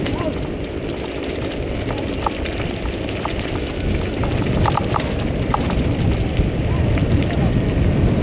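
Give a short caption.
Wind buffeting a bike-mounted camera's microphone over the rumble of mountain-bike tyres rolling on a dirt road.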